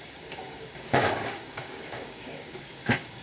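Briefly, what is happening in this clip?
Kitchen handling sounds.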